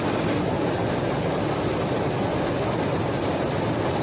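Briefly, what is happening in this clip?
Monsoon-swollen waterfall cascading over rock ledges into a foaming pool: a loud, steady rush of water.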